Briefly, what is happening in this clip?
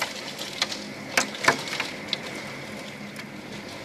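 Storm wind and driving rain hissing steadily, with scattered sharp knocks and cracks from things being battered by the wind.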